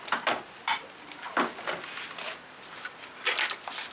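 Paint bottles and small cups being handled on a worktable: a few scattered knocks and clicks, the sharpest a brief ringing clink about a second in.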